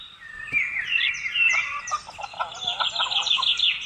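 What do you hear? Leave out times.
A songbird singing short phrases of rapid notes again and again, with brief pauses between.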